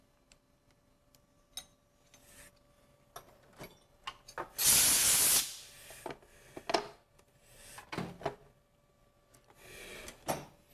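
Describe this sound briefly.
Hand work with small sheet-aluminum parts and tools at a milling machine: rubbing, scraping and sharp metal clicks and clinks.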